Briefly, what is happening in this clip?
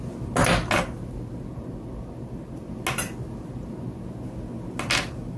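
Short metallic clicks from orthodontic pliers and wire cutters being handled while bending a 0.8 mm lingual spring wire.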